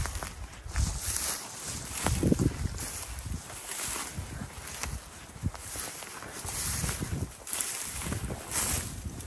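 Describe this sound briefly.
Footsteps and rustling as someone walks through dense shrubs and spruce undergrowth, twigs and branches brushing and crackling, with low bumps on the microphone.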